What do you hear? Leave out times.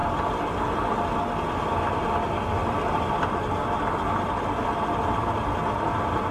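Clay mill running steadily, its motor-driven paddle churning clay mixed with water into a soft mass.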